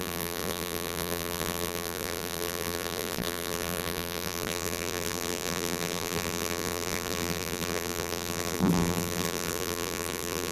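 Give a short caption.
Mutton and radish curry simmering in an open aluminium pressure cooker on a gas stove: a steady bubbling hiss. A few sharp knocks break in.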